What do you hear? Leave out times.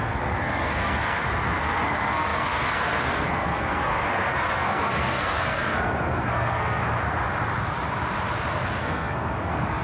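Freight cars rolling past on steel rails: a steady rumbling rush of wheels on track that swells and eases.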